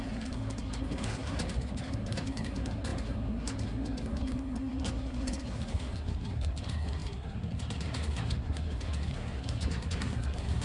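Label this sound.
engine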